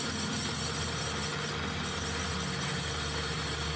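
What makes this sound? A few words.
lathe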